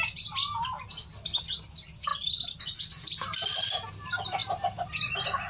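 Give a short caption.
Small songbirds, bulbuls among them, chirping busily in quick, high repeated notes over a faint low hum.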